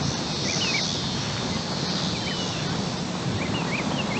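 Wind rumbling on the microphone, with small birds chirping in short, high calls several times.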